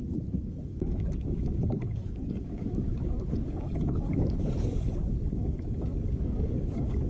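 Wind buffeting the microphone on open water, a steady low rumble, with scattered small clicks.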